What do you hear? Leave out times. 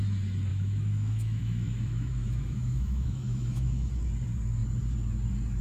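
Heavy diesel engines of a Hitachi mining excavator and a BelAZ haul truck running, a steady low drone.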